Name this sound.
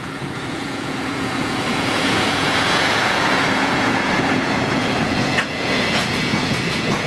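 freight train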